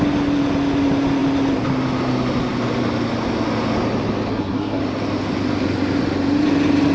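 Honda CB550K's air-cooled inline four, on Mikuni VM34 carbs and a 4-into-1 exhaust, running while the bike is ridden. The engine note drops about one and a half seconds in and eases lower for a few seconds, then rises and gets louder near the end.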